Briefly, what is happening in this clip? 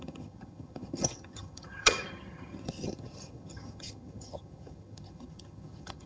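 Metal parts of a vintage Singer sewing machine being handled: scattered light clicks and small knocks.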